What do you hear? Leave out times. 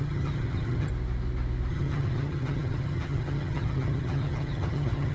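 Birds chirp over a low rumble.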